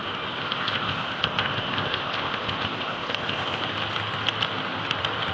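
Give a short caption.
Model train running on a miniature railway track: a steady rolling rush with many small, irregular clicks.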